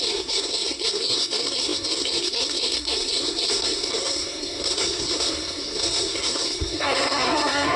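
Battery-powered toy steam train running along its track with a fast, even chugging beat, then about six and a half seconds in its horn sounds, a steady held blast.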